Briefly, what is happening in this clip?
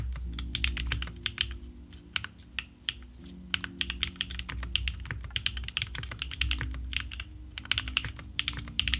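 Fast, continuous touch-typing on a Geonworks Frog TKL mechanical keyboard with Zaku linear switches (lubed with 3204 and filmed), GMK keycaps and poron plate foam.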